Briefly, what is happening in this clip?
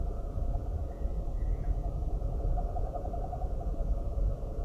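Steady low rumble of outdoor background noise picked up by a CCTV camera's built-in microphone, with a faint hum and a couple of faint short high chirps.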